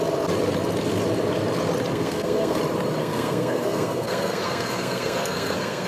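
Motor-driven oil mill running, its pestle grinding peanuts round the steel drum: a steady mechanical rumble with crunching.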